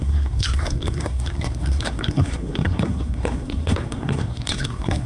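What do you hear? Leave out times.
Close-miked eating: biting into large stir-fried prawns coated in chili paste and chewing them with rice, with many irregular sharp crunches and wet mouth clicks.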